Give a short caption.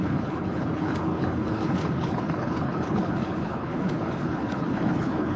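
Minivan driving, with steady road and engine noise heard from inside the cabin.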